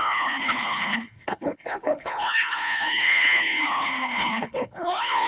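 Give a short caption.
Infant crying in four long wails. Each wail starts high and slides down in pitch, with short breaks for breath between them.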